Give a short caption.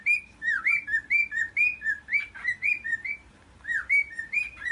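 Cockatiel chirping.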